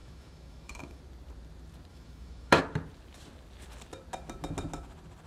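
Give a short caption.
Flour being sifted through a metal mesh sieve into a glass bowl: two sharp knocks early.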